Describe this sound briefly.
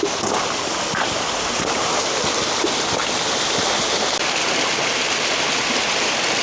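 A mountain stream rushing steadily.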